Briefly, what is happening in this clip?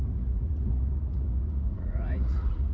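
Steady low rumble of a car being driven, heard from inside the cabin.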